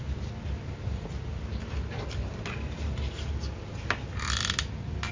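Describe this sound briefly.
Handling of paper craft pieces as they are glued into place: scattered small clicks and taps with short paper rustles.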